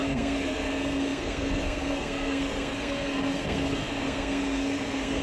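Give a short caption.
Automatic coach washing plant at work: rotating vertical brushes scrub the side of a slowly passing passenger coach while water sprays and runs off, over a steady mechanical hum.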